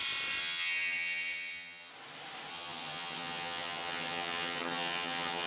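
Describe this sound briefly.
Table saw running.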